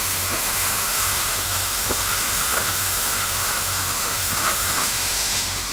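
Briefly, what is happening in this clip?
Gas cutting torch on steel.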